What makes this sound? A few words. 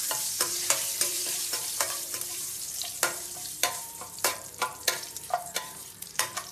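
frying oil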